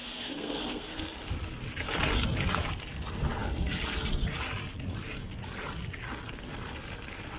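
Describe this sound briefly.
Mountain bike rolling down a dirt singletrack: tyres rumbling over rough ground with rattles and knocks from the bike, and a rushing noise of moving air.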